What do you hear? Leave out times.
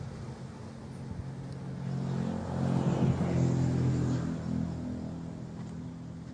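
Engine of a passing motor vehicle.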